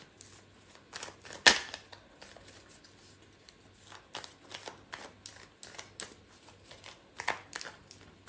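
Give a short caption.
Tarot cards being shuffled by hand: a continual run of soft card flicks and slides, with a few sharper snaps of cards scattered through. Clarifier cards are drawn and laid face down on the table.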